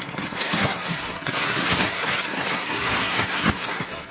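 Heavy rain falling, a dense, steady patter of drops hitting a surface with scattered low thuds.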